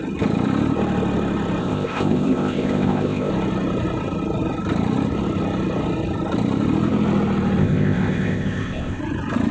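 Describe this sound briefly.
Tractor engine exhaust blown through a large loudspeaker horn fitted to the silencer pipe, giving a loud, continuous horn-like drone.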